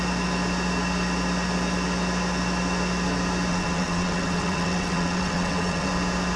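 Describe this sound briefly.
Monarch 10EE toolroom lathe running steadily at about 2,000 rpm on a light finish cut in leaded steel.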